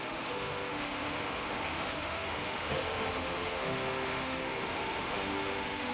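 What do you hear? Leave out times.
Log band saw running and sawing through a log, a steady dense cutting and motor noise.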